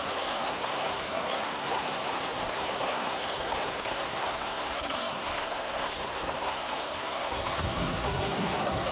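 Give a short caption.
Steady rain falling, with two low rolls of thunder.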